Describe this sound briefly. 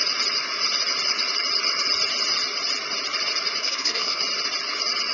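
Whitewater rapids rushing: a steady, unbroken noise of churning river water.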